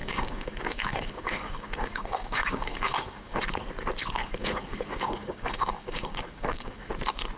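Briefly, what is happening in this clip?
Close-miked chewing and biting of gummy candies.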